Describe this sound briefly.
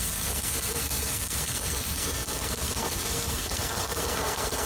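A large homemade white flare of potassium nitrate, sulfur and flake aluminium burning with a steady hiss and sizzle, with a few small crackles.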